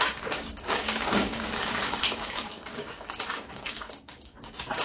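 Plastic snack wrapper crinkling as it is peeled open by hand, a dense run of crackles.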